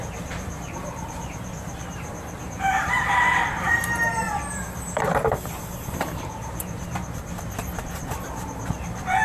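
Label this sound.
rooster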